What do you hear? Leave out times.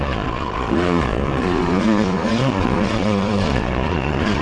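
Dirt bike engine on a trail ride, revving up and dropping back again and again as the throttle opens and closes.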